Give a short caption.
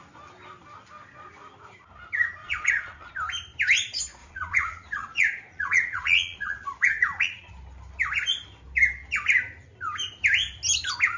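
Caged variable pitohui singing loud, fast runs of short chattering notes in bursts, with pauses between them.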